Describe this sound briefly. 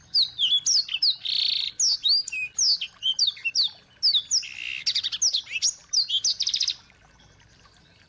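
A small songbird singing in three long bouts of rapid, sharply falling high notes and trills.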